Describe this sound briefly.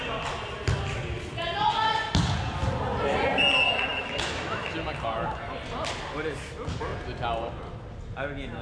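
Indistinct voices echoing in a large indoor sand-volleyball hall, with repeated dull thumps of a volleyball being struck during play and a few short high squeaks.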